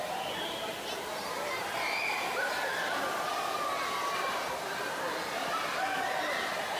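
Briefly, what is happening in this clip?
Crowd din at an indoor water park: many overlapping voices and children's shouts over the steady rush and splash of pool water. It is loud throughout.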